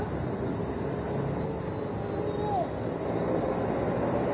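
Insects droning steadily at a high, even pitch, with a few faint short calls over it.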